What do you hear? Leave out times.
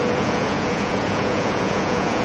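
Seed cleaning line running: a steady, loud machine drone with a constant hum, unchanging throughout.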